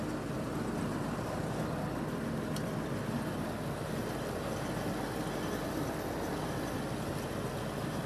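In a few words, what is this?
combine engine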